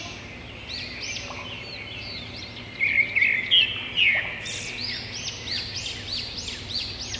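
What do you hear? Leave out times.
Songbirds chirping and chattering in the trees, in several dense bursts of quick high chirps over a faint steady background hum.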